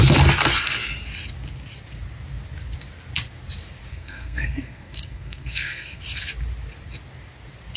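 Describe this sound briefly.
Paper sticker sheets rustling and small stickers being peeled off their backing with tweezers.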